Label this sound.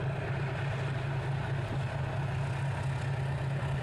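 diesel locomotive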